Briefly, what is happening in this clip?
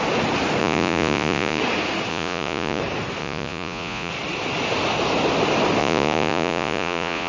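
Sea waves washing in.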